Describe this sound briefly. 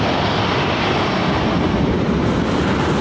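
Continuous jet airliner engine noise.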